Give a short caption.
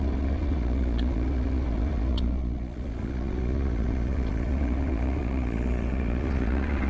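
Mini excavator's diesel engine running steadily close by.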